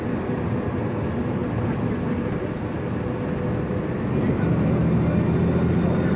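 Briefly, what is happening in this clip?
Inside a New Flyer XN60 articulated natural-gas bus cruising at freeway speed.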